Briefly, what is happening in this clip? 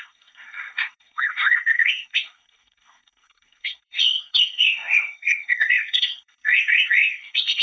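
Cucak ijo (green leafbird) singing.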